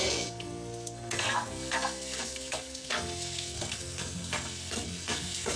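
Egg and ivy gourd fry sizzling in a nonstick frying pan while a spatula stirs it. It starts with a louder burst of sizzle and stirring, then from about a second in there are repeated sharp scrapes and knocks of the spatula against the pan.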